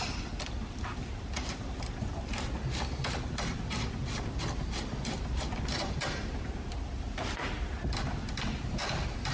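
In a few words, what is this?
air fitting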